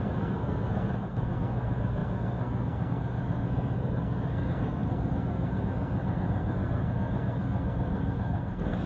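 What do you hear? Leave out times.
Sundarban Express passenger train running on the rails, heard from aboard: a steady rumble of wheels and carriage.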